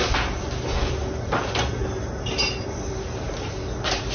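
Light kitchen clean-up knocks and clicks, such as cupboards, drawers and utensils being handled, spaced irregularly, with a small ringing clink about halfway through.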